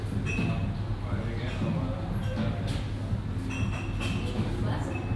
Berlin, Möbel Olfe - Möbel Olfe: Ouverture, Sonntag 15.07, 21:45
abend, sommerliche stimmung, das möbel olfe öffnet gerade, platz an der tür, klänge von innen und aussen
evening, summer, pub opens, at the door, sounds from in and outdoors